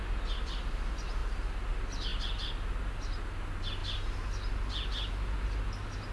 audresseles, hinterhof in meernähe
morgens, vögel in einem innenhof nahe dem meer
fieldrecordings international:
social ambiences, topographic fieldrecordings